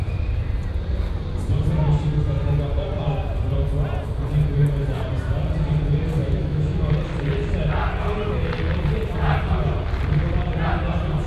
(binaural). one round of speedway race. fans cheering, racers being introduced, roar of the engines, announcer summarizes the race. (sony d50 + luhd PM-01Bins)